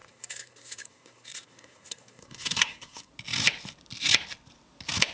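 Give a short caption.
Kitchen knife peeling and cutting an apple on a wooden cutting board: a long run of short scraping, slicing strokes.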